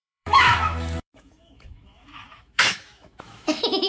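A loud, short burst about half a second in. Near three seconds a cat gives a single sharp sneeze, then a person laughs in quick pulses toward the end.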